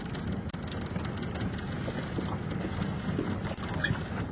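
Small outboard-powered fishing boat running on a river: a steady engine drone mixed with water and wind noise on the microphone.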